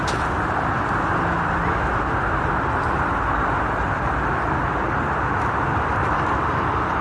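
Steady rush of road traffic, an even roar that holds at one level throughout.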